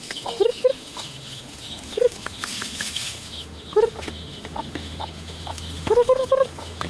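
Domestic mother hen clucking low: single clucks spaced a second or two apart, then a quick run of clucks near the end. Her chicks peep without pause in rapid, high, falling calls.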